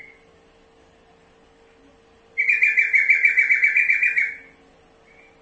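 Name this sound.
bulbul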